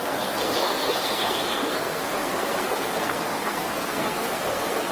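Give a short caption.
Steady rushing and babbling of a river's current, unchanging throughout.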